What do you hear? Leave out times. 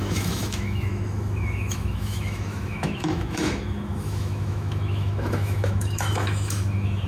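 Sharp plastic and metal clacks and knocks in three brief clusters as a scooter seat is unlatched and raised and a small tire inflator is set into the under-seat storage bin, over a steady low hum.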